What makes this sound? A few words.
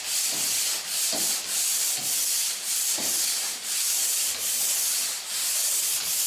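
pole sander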